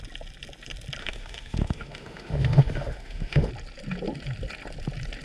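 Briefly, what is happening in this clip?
Water noise picked up by a snorkeller's camera in the sea, with scattered sharp clicks.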